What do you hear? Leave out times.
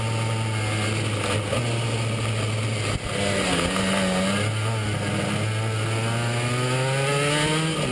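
Racing go-kart engine at speed on a track, its pitch climbing as it accelerates out of corners and dropping as the throttle is lifted, several times over.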